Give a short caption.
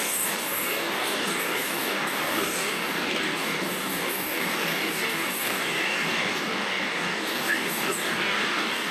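Freight train of bogie hopper wagons passing at steady speed: a continuous rumble and rattle of steel wheels on the rails.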